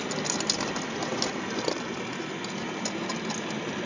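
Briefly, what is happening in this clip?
Underwater sound inside a wire crab trap: a steady low hum under many irregular clicks and scrapes as the crabs' shells and legs knock against each other and the wire mesh.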